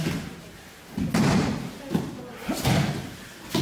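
Aikido practitioners hitting the mats as partners are thrown down and pinned, about four sharp slaps and thuds. The loudest comes about one and a half seconds in, with others following.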